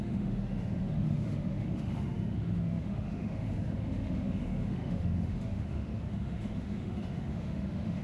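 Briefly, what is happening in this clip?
Interior sound of a Scania OmniLink CK230UB city bus under way: steady engine and road rumble.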